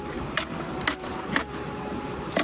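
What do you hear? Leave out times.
A blade chopping into an upright section of bamboo.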